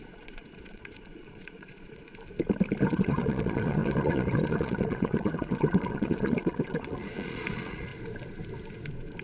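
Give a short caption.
Underwater reef ambience picked up by a camera in its housing: a steady fine crackle, typical of snapping shrimp on a coral reef.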